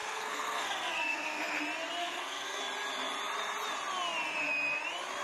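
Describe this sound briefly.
Bosch AKE 35S 1800 W electric chainsaw cutting through a cherry log.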